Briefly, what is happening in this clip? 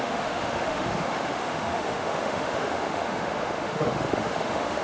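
A fishing boat's outboard motor running steadily over the wash of breaking surf.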